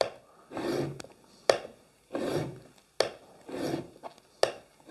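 Router plane blade in a small sharpening jig being honed with backstrokes on an oiled 1200-grit sharpening stone. Four strokes, each a sharp click followed by a short gritty rub, about one every second and a half.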